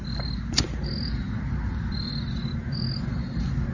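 A pocket Bic lighter struck once, a single sharp click about a second in, lighting a fire-starter cube. Faint short high-pitched chirps sound throughout.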